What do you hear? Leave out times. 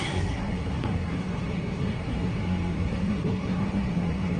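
Steady cabin hum with a low, even drone inside a Boeing 737-900ER during pushback from the gate, broken by a few sharp clicks.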